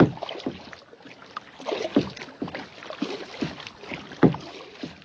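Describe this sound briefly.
Kayak being paddled.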